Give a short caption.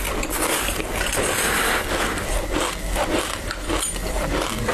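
Loud, dense crunching and crackling of dry black sesame seeds being chewed by mouthfuls, with a spoon scooping through the tray of seeds.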